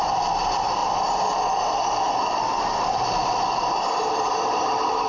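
A 1/16 Heng Long T-90 RC tank driving, heard close from on board: its electric drive motors and gearboxes whine steadily, with a second lower tone joining near the end.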